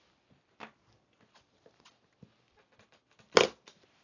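Metal latches on a hard black leather briefcase being worked open: small clicks and handling taps, then one loud sharp snap about three and a half seconds in as a latch springs open.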